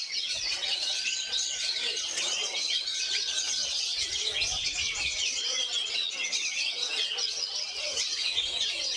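Caged oriental magpie-robins (kacer) singing at once: a dense, unbroken stream of overlapping chirps and whistles, with a couple of longer held whistles a second or two in and again about three and a half seconds in.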